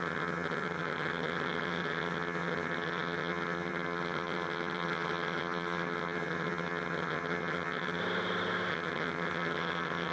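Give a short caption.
Two-stroke twin-cylinder Rotax 582 engine of a Buckeye powered parachute running steadily, its pitch holding level.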